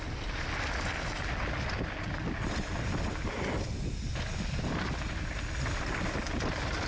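Wind buffeting a moving action camera's microphone on a mountain bike descending a trail, mixed with the steady rumble and rattle of tyres over loose gravel.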